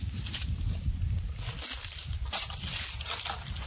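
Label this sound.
pouring water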